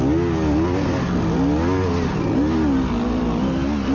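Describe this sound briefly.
Beta 200RR two-stroke enduro engine revving up and down over and over, the throttle opened and closed in quick bursts as the bike picks its way over tight, low-traction rocky ground.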